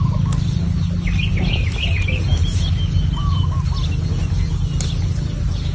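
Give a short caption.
Outdoor ambience.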